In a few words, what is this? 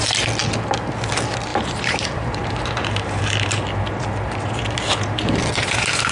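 plastic film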